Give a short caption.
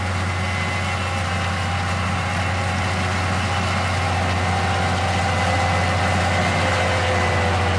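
Komatsu D58P crawler bulldozer's diesel engine running steadily as the machine pushes wet soil.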